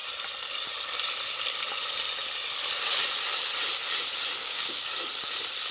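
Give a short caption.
Wet ground spice paste hitting hot oil in a clay pot and sizzling, starting suddenly and carrying on steadily as a wooden spatula stirs it.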